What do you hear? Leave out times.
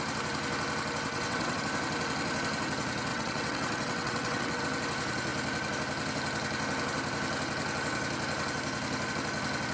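Riding lawn mower's air-cooled small engine running steadily while its charging output is tested.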